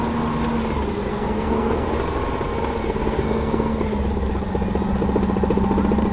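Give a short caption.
M113 armoured personnel carrier driving by, its two-stroke Detroit Diesel V6 engine running steadily with small rises and falls in pitch. The steel tracks clatter rhythmically under it.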